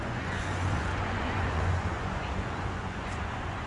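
Steady rush of wind and road noise from riding a road bicycle among traffic, with a low rumble that eases about two seconds in.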